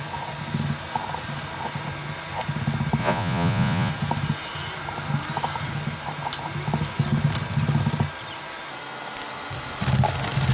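Kitchen knife scoring a raw chicken breast on a plastic cutting board, the blade tapping the board in light, scattered knocks. Near the end, gloved hands rub salt and sugar into the meat with quick small rustles and clicks.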